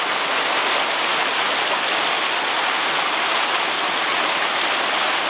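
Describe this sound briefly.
Creek water rushing down a small rocky cascade, white water spilling over boulders in a steady, even rush.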